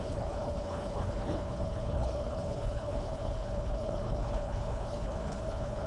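Petrol pump running with a steady, even whine while fuel is pumped into a motorcycle's tank, over a low rumble.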